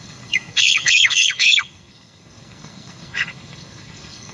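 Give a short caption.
Great myna nestlings begging.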